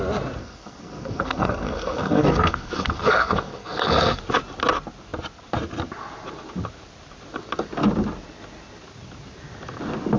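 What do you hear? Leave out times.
Close handling noise: irregular clicks, knocks and rustling as the camera mounted on the velomobile's fairing is moved and re-aimed, with quieter gaps in between.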